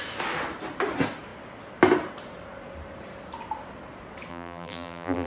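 Tableware being handled: a spoon scraping and clinking in a ceramic bowl, then short knocks of ceramic mugs and a plastic water jug on the table. The loudest is a sharp knock about one and a half seconds in, and another comes near the end.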